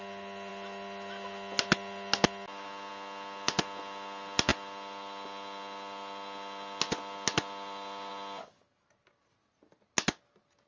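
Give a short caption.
Pneumatic brad nailer firing nails into pine boards, sharp single shots at irregular intervals, about twenty in all.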